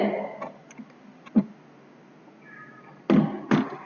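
Two sharp knocks about half a second apart near the end, louder than the voice, after a lighter single click a little earlier.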